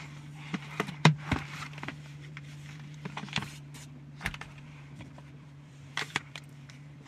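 Scattered light clicks and knocks of a plastic tub and its lid being handled, with a sharper knock about a second in, over a steady low hum.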